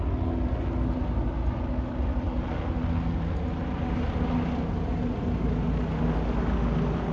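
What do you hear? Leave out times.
Steady low rumble of motor engines, with a few held low engine tones that drift slightly in pitch.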